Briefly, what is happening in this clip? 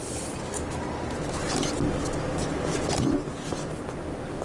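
Handling noise from unboxing a smartphone: a cardboard box and lid sliding, tapping and scraping on a table, with paper and plastic wrap rustling as the contents are pulled out.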